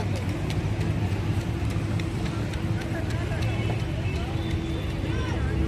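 Outdoor crowd ambience: faint, scattered voices over a steady low rumble with a faint held hum, and a few small clicks.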